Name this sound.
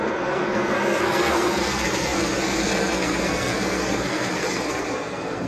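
race cars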